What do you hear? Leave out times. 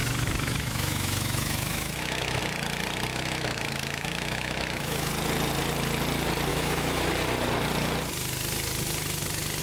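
Small outboard engine on a wooden river boat running steadily under way, a low rattling drone over the rush and hiss of water from the wake; the mix of engine and water changes abruptly several times.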